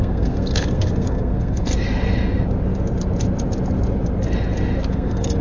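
Steady low hum of a car's engine idling, heard inside the cabin, with scattered small clicks and smacks of someone eating crawfish.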